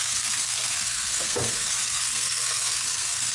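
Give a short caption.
Shrimp sizzling in hot oil in a frying pan, a steady high hiss, with scattered sharp clicks of a metal spoon against the pan as the shrimp are moved about.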